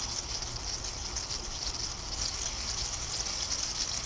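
Red onions sizzling and bubbling in a covered pan as they caramelize on a parabolic solar cooker: a steady crackling hiss.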